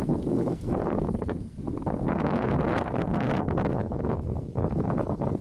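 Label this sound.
wind noise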